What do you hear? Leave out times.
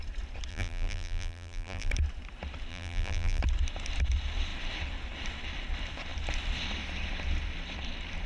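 Downhill mountain bike rattling over a rocky trail.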